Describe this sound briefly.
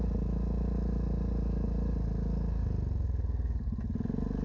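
Yamaha Grizzly ATV's single-cylinder four-stroke engine running steadily while riding a trail.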